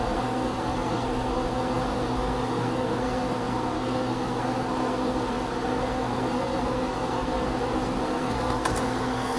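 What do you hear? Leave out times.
Steady machine hum with several even tones, unchanging throughout, like a fan or small motor running on the bench.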